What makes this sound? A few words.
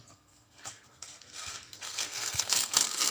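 plastic bag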